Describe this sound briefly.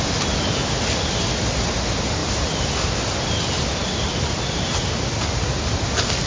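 Dry leaves and plant stems rustling and crackling as they are picked and handled on the forest floor, over an outdoor background with short bird chirps repeating now and then.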